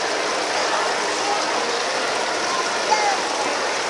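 Water from an artificial rock waterfall fountain spilling down its stone ledges and splashing into the pool in a steady rush, with faint, indistinct voices behind it.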